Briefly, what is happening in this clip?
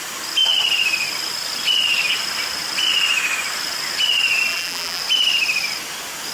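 Outdoor insect chorus.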